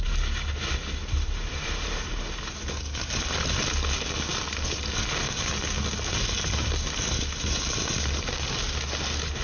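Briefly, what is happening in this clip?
Reformed blocks of iron oxide powder and cornstarch being crushed, with dry, gritty crumbling crunches and fine crackles, uneven and continuing throughout.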